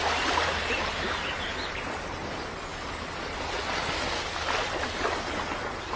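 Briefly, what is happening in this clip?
Small ocean waves breaking and washing up a sandy beach.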